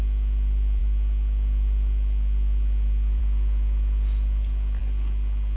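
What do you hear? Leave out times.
Steady low electrical mains hum.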